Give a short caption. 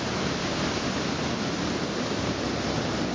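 Ocean surf: large waves breaking and whitewater rushing, a steady wash of noise with wind on the microphone. The texture of the noise shifts abruptly a few times.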